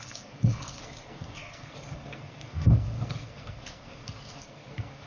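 Soft, sticky yeast-free kefir dough being tipped out of a bowl onto a silicone baking mat: two dull thumps, the louder about two and a half seconds in, with faint clicks and handling noises between them.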